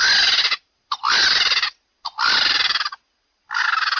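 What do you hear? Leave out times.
Black vultures hissing.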